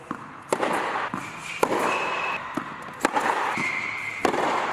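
Tennis balls struck by racquet strings and bouncing on an indoor hard court: a string of sharp pops that echo around the hall, with a couple of brief high squeaks in between.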